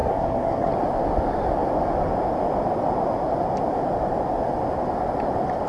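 Steady wind noise buffeting the camera microphone: an even, dull rumble with no distinct events.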